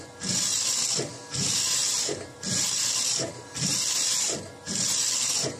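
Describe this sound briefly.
AnaJet mPower direct-to-garment printer printing onto a T-shirt.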